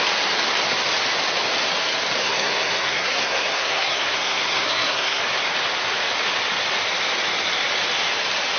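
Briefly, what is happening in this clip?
Model trains running on three-rail metal track.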